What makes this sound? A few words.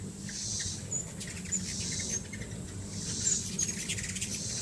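insects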